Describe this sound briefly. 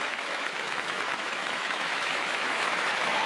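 A large audience applauding steadily.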